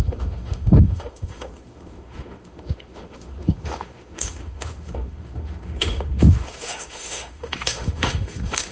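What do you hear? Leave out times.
Close-up eating sounds of a person eating biryani by hand: chewing and wet mouth clicks at irregular moments, with fingers scraping rice across the plate.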